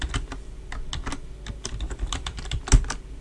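Computer keyboard typing: a quick, irregular run of keystrokes entering a login name and password, with one louder keystroke about two and a half seconds in.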